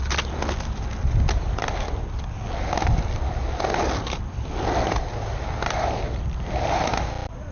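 Aggressive inline skate wheels rolling on a concrete bowl as the skater pumps up and down the walls, the rolling noise swelling about once a second, with scattered clicks and a low rumble. The sound drops off suddenly shortly before the end.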